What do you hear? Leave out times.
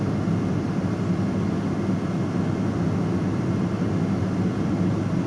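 Boeing 777-300ER's GE90-115B turbofan engines running at low taxi power, heard inside the passenger cabin as a steady drone.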